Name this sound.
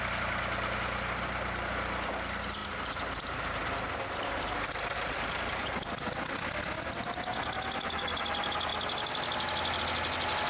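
tractor engine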